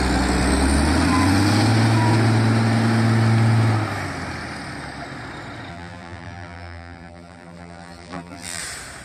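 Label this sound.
truck engine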